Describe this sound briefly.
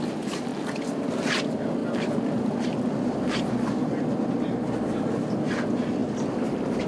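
A boat's engine drones steadily while the boat sits offshore, with sharp clicks and knocks of fishing tackle and gear handled on deck scattered through. Indistinct voices can be heard under it.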